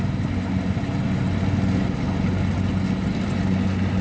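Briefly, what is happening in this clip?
Kubota DC-70 combine harvester running steadily while cutting rice.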